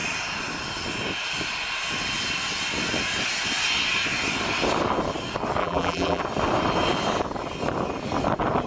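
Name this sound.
jet engine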